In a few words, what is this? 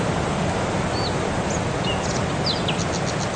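river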